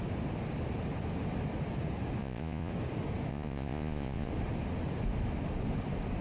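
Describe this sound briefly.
Steady rushing of a fast-flowing stream.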